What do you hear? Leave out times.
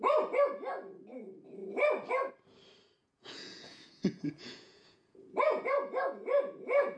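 Pug barking in quick runs of four or five barks, about four runs with short pauses between them.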